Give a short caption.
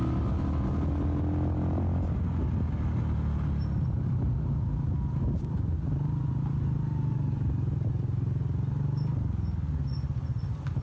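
Loud, steady low rumble of a motor vehicle.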